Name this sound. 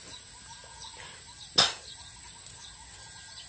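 birds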